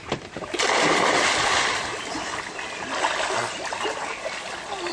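A person diving headfirst into the sea: one sudden splash about a second in that fades over the next second, then softer sloshing of water.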